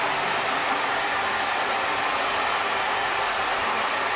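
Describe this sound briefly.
Handheld hair dryer running steadily, blowing a constant rush of air through wet hair as it is dried.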